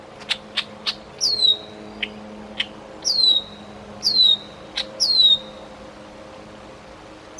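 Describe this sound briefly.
Red-winged blackbird giving a thin, high, downslurred whistle about twenty times, in irregular bouts: its mobbing alarm at the young bald eagle. Scattered faint clicks sound underneath.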